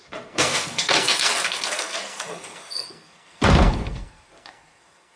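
A door handled with a noisy clatter for a couple of seconds, then slammed shut with a heavy bang about three and a half seconds in.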